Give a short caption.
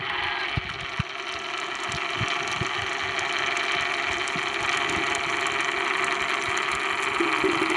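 Steady underwater noise picked up through the camera's housing.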